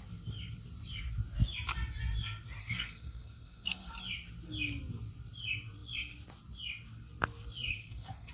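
Outdoor ambience: a steady high-pitched insect drone, with a bird calling over it in short falling chirps, often in pairs, repeating about every second, and a low rumble beneath.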